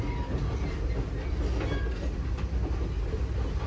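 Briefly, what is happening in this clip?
Passenger coach rolling along behind a steam locomotive, heard through an open window: a steady, loud rumble of steel wheels on the rails with occasional clacks as the wheels cross rail joints.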